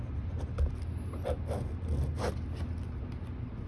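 Pen writing on paper: a handful of short strokes as a word is finished and a box is drawn round it, over a steady low room hum.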